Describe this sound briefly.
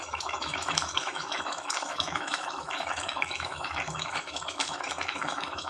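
Chicken tinola soup boiling hard in a metal pot: a steady bubbling with many small pops and crackles.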